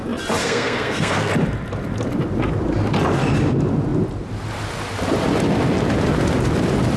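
Thunderstorm: three loud thunder cracks in the first half over heavy rain, then steady heavy rain.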